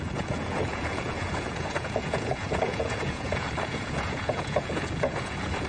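Horse-drawn cart moving over snow: a steady crunching noise of hooves and cart wheels, with a few short faint tones between about two and five seconds in.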